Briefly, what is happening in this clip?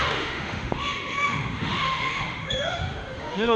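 A basketball dribbling and bouncing on a hardwood gym floor during play, with spectators talking and calling out over it, echoing in a large gym.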